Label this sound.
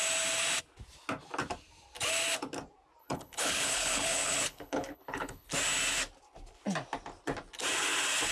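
drill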